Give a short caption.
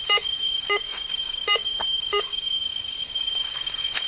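Handheld metal detector beeping, a short pitched beep each time its coil passes over a dug hole: about eight beeps.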